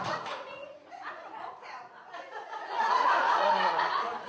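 Audience laughing and chattering, with a louder swell of laughter and voices about three seconds in.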